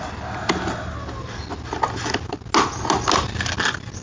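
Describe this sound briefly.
Sharp plastic clicks and knocks from a hard plastic tool case being handled and its snap latches opened, in a few short clusters with quiet between.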